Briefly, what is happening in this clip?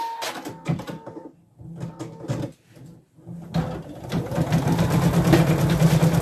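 Husqvarna Viking Designer Diamond embroidery machine stitching out a design.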